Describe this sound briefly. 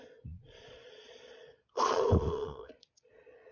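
Several short, breathy bursts of a man's laughter.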